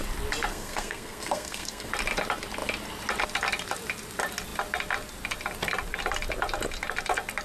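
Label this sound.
deep frying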